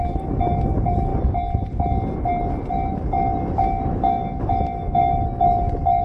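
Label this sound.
crossing bell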